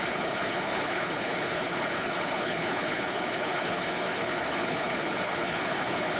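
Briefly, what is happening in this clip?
A steady, dense droning noise from a horror film's soundtrack.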